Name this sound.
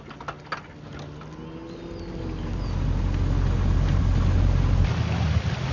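boat engine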